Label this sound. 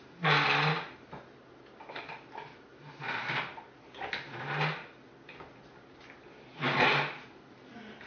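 toy bike wheels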